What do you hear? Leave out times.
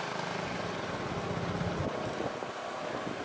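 Motorcycle engine running as it rides slowly along a rough lane.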